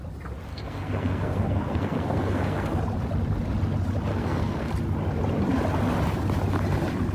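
Steady wash of water and wind around a J/24 sailboat under way under sail, growing louder about a second in.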